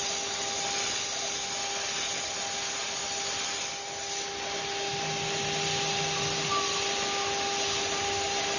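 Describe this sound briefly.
CNC milling machine cutting a CPU water-cooler top: the spindle runs with a steady whine over a hiss of cutting and coolant spray.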